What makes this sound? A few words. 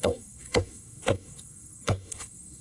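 wood chopping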